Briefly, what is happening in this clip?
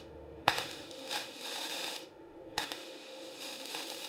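Wire-feed welder arc crackling and sizzling as two steel tank halves are stitched together along their seam.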